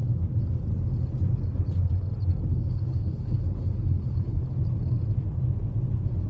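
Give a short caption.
Steady low rumble of a car driving, heard from inside the cabin: engine and tyre noise.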